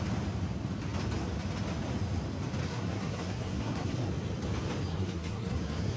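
Freight train of tank wagons rolling past on a steel truss railway bridge: a steady loud rumble with faint repeated clacks of wheels over the rails.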